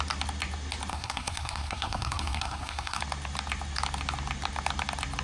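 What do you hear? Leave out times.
Fast, continuous typing on a split mechanical keyboard, a rapid patter of keystrokes at about 80 words a minute.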